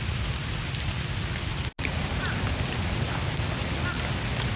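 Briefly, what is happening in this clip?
Steady rain falling.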